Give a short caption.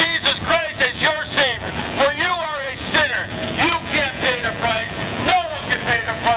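Motorcycles and cars passing along a street with their engines running, under a loud, continuous voice.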